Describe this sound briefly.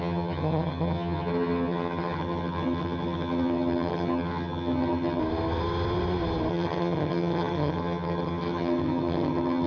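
Autocross racing car's engine running hard at high revs.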